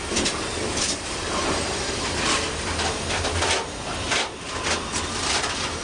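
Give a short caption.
Freight wagons rolling past close by: a steady rush of steel wheels on rail.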